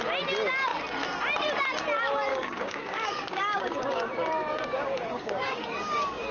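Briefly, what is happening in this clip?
Crowd of spectators talking and calling out, many voices overlapping at once, with scattered sharp clicks.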